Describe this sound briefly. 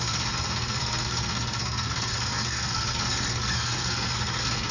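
An 8mm film projector running with a steady mechanical clatter.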